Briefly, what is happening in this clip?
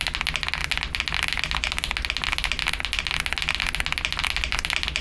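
Fast, continuous typing on a Wuque Mammoth75 mechanical keyboard with KTT Kang switches and GMK Lux keycaps, its sound shaped by a PE film fitted in the build. A few stray key presses come first.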